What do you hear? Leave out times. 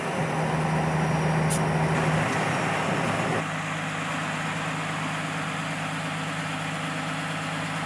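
Engine of a Kenworth T604 tow truck with 7-inch straight stacks, heard from inside the cab as a loud, steady drone at cruising speed.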